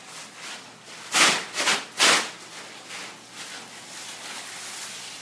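Rustling of a paper drape being shaken out and spread, with three short loud crinkles about a second in and over the next second, then faint handling noise.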